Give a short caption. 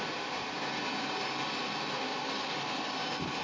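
Automatic stainless-steel hand dryer blowing a loud, steady rush of air, the sound swelling and changing as hands move in the airstream.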